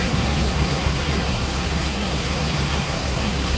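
Compressed air hissing through a hose into a large earthmover tyre over a steady low mechanical rumble. A louder hiss cuts off just after the start, leaving a fainter, steady hiss.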